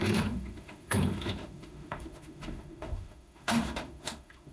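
Knocks and rattles of metal parts being handled at an outboard motor's leg, with a sharp knock about a second in and another a little before four seconds in.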